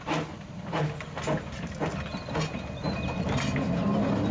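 Narrow-gauge steam locomotive moving off slowly, giving separate exhaust chuffs about one every half second to a second. A steady rumble of the engine and wheels builds up over the last second or two.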